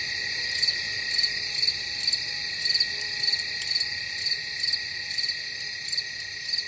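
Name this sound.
cricket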